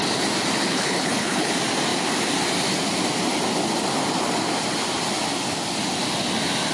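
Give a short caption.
Large ocean swell breaking and washing up the beach: a steady rush of surf.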